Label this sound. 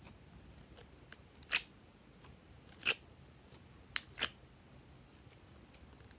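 slime mold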